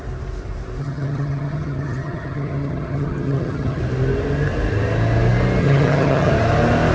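Toyota Land Cruiser 70 series pickup's V6 engine heard from inside the cab, running with a low note as the truck drives off. It accelerates from about halfway through, the note rising and getting louder.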